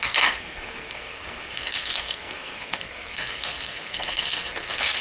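Plastic shrink-wrap being torn and crinkled off a cardboard trading-card blaster box: a few short crackles, then a busier run of tearing and crinkling in the second half.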